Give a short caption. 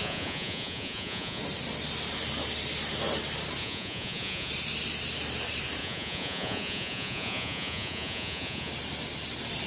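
Gravity-feed paint spray gun hissing steadily with compressed air as it sprays clear coat onto a painted plastic bumper. The hiss swells and eases a little as the gun is triggered and swept.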